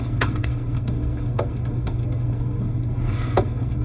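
Shaving brush with a 24 mm panda knot working lather on a wet scalp: a few light scattered clicks and a short brushing swish near the end, over a steady low hum.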